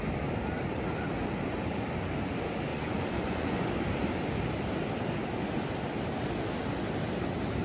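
Ocean surf breaking and washing up a sandy beach, a steady rushing noise with no let-up.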